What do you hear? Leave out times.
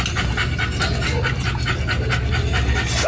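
American bully dogs panting rapidly and steadily, with a few short, louder sounds breaking in now and then.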